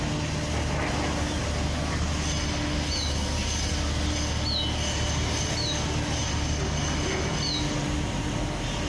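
Steady low hum with a bird's short, high, falling chirps repeated every second or two.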